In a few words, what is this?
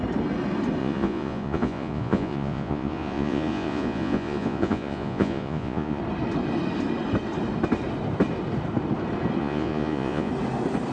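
train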